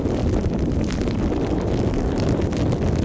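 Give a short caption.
Wind buffeting the microphone: a loud, steady low rumble with scattered small crackles.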